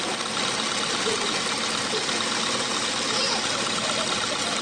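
Atlas AT2284 three-step zigzag industrial sewing machine running steadily at speed, stitching through stretch fabric.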